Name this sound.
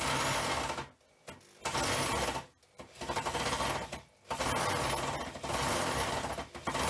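power drill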